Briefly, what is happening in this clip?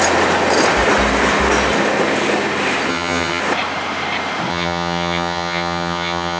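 Covered hopper cars of a grain train rolling past close by, wheels clicking over the rail joints.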